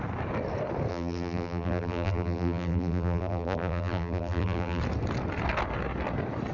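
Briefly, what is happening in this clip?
Wind buffeting the microphone on a moving motorcycle, a steady rushing noise with short gusts, over the motorcycle's engine running at road speed.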